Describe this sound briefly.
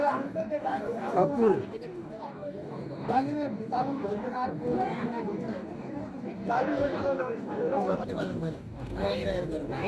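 People talking, several voices overlapping in indistinct conversation.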